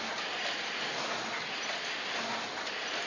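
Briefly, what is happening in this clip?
Chirag lined carton packing machine running.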